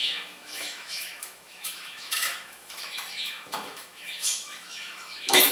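Hand tools and small metal parts clinking and clattering on a workbench as they are handled, with irregular short knocks and a louder one about a second before the end.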